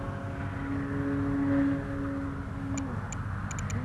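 Distant electric motor and propeller of a 55-inch Skywing Edge RC aerobatic plane, a steady droning tone that swells briefly and then cuts off about three seconds in. A few short, sharp ticks follow near the end.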